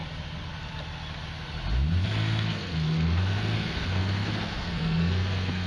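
Off-road vehicle engine idling, then revving up about one and a half seconds in and running at higher revs that rise and fall a little.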